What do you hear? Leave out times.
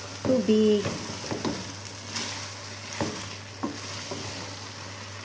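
Rice and chicken pieces sizzling in a pot as a wooden spatula stirs and knocks through them.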